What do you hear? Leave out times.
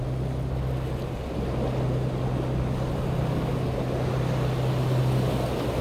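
Viking sportfishing yacht's inboard diesel engines running with a steady low drone over the rush of the hull through waves and spray, with wind on the microphone.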